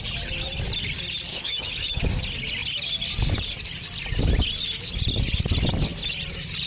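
A flock of budgerigars chattering all at once, a dense warbling twitter that never stops, with a few dull low thumps among it.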